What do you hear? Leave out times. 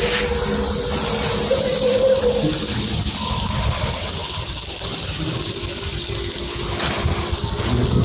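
Meat-and-pepper skewers sizzling on a charcoal grill: a steady high hiss with scattered small crackles.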